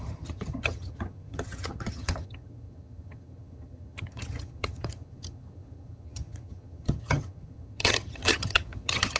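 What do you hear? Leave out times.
Plastic snack wrappers and packaging crinkling and rustling as they are handled and set down, in irregular crackles with scattered light taps.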